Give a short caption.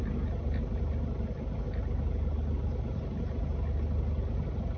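A vehicle engine idling steadily: a low, even hum heard from inside the vehicle's cabin.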